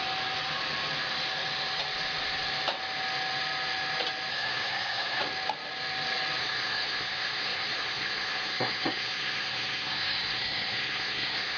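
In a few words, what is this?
sawmill saw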